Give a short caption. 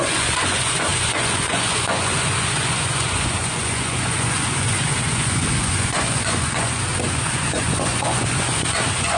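Chicken pieces sizzling in hot oil in an aluminium wok, sautéing with garlic and onion, while a metal spoon stirs them and clicks and scrapes against the pan. The sizzle is steady, with the spoon's clicks coming in two spells.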